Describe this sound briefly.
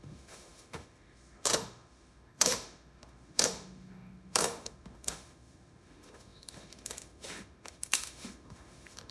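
Fluffy slime popping and crackling as hands press, poke and stretch it.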